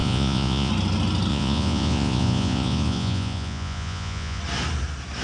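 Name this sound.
motorcycle engine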